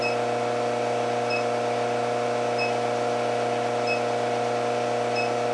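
Induction heater running with a steady hum of several held tones, bringing small steel wire in its copper coil up to welding heat. A faint short high chirp repeats about every second and a quarter.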